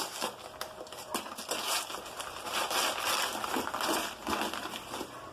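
Newspaper wrapping crinkling and tearing as a part is cut free and unwrapped by hand, with a sharp click about one and a half seconds in.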